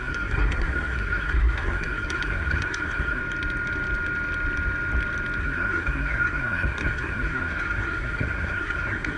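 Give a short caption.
Muffled underwater sound through a camera housing: a low rumble with irregular dull thumps and faint clicks, under a steady high whine.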